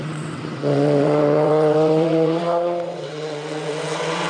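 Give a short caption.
Peugeot 106 hill-climb race car's engine pulling hard under full throttle, its pitch climbing through each gear and dropping back at each gear change, with lifts and downshifts for the bends. Several passes are cut together, each starting abruptly.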